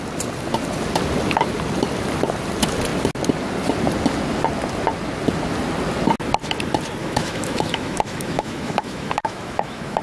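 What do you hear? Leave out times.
Wooden pestle pounding spices in a mortar.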